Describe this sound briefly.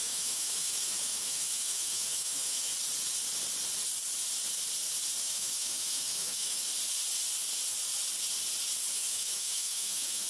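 Longevity FORCECUT 42i air plasma cutter, set at 40 amps, cutting through 1-inch steel with its hand torch, at the machine's 1-inch sever rating: a steady high hiss of the plasma arc and air jet, unbroken and even in level throughout.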